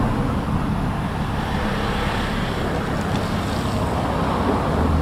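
Steady rumble of a taxiing jet aircraft's engines at idle, with wind noise on the microphone.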